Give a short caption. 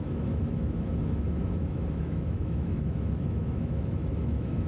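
Steady cabin noise of an Airbus A320-200 in its climb: the drone of its CFM56-5B engines and rushing air, heard inside the cabin by the wing.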